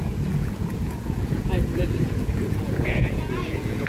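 Wind buffeting the microphone as a steady low rumble, with faint voices in the background.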